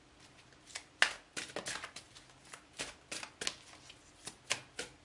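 A deck of divination cards being shuffled by hand: a string of irregular sharp card slaps and riffles that starts about a second in.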